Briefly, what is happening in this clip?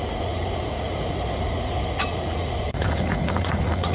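Food sizzling in a hot pan, a steady hiss dotted with many light clicks and taps.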